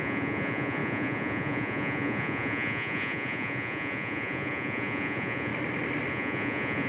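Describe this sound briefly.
Massey Ferguson road-rail tractor's engine running steadily as it travels along the railway track, heard from on board, with an even, unchanging drone.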